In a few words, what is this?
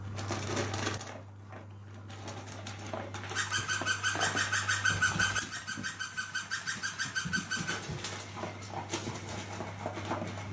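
squeak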